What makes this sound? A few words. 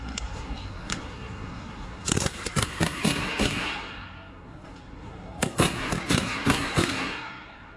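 impact wrench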